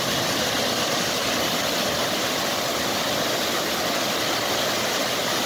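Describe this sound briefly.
Spring water pouring over small concrete weirs into a channel.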